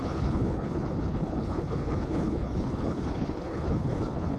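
Airbus A400M Atlas in flight, its four TP400 turboprop engines and eight-bladed propellers making a steady, low noise as it passes banking.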